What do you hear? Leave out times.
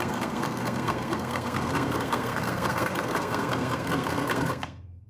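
1950s Singer 403A sewing machine stitching zigzag through two layers of denim. It runs in three spells.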